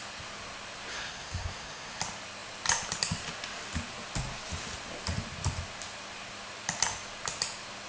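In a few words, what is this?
computer keyboard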